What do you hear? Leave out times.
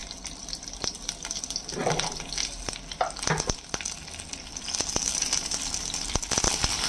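Onion pieces and cumin seeds frying in hot oil in a kadai.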